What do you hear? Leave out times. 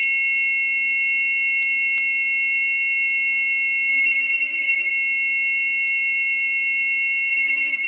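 A test record's tonearm-resonance band played back by a Grado Reference Platinum cartridge on a Rega RB300 arm: a steady high test tone that holds level in pitch and loudness, without the warble that would mark the arm and cartridge resonance.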